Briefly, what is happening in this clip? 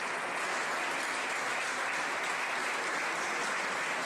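Audience applauding in a stone church: a dense, steady patter of clapping that holds at the same level throughout.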